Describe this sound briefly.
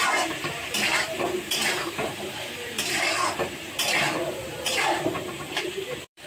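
Metal spatula scraping and tossing soya chunks, potato and papaya pieces around a kadai.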